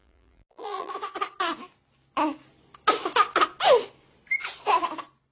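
High-pitched, baby-like giggling laughter in several short bursts, starting about half a second in.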